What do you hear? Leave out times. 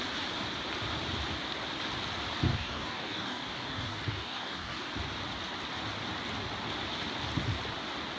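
Fast river current and rapids rushing around a small boat, a steady hiss of moving water, with a few brief low thumps.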